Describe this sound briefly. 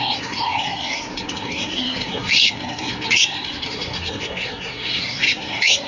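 A flock of lovebirds chattering with constant high, quick chirps, broken by about five loud, sharp, upward-sweeping shrieks.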